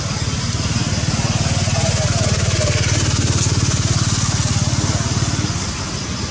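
A motor vehicle engine passing, growing louder to a peak in the middle and then fading away.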